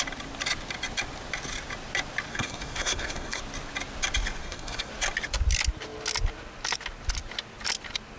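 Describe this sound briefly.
Hand tools and metal parts clinking and clicking irregularly during spark plug and ignition coil work.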